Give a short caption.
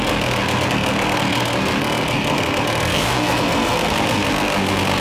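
Small two-stroke water-pump engine running steadily on a test run after being fitted with a homemade clutch and electric starter.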